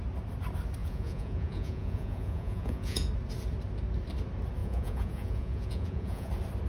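Steady low background rumble, with a few faint light clicks and a brief scrape about two and a half seconds in.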